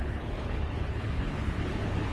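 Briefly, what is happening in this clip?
Street traffic passing on the road outside, motor scooters and cars, a steady low rumble that swells and fades as each vehicle goes by.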